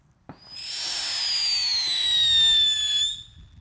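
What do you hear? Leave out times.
Ground-lit whistling firework.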